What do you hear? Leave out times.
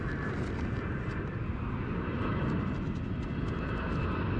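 Jet airliner flying overhead: a steady rumble that slowly grows louder.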